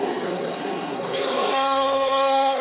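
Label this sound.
router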